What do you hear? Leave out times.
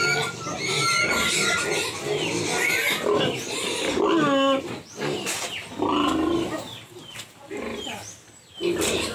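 Pigs grunting and squealing, a busy mix of low grunts and short high pitched cries.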